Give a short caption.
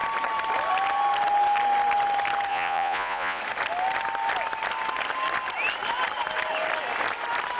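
A large concert crowd applauding and cheering without a break: dense clapping with long, held tones from the crowd rising and falling over it.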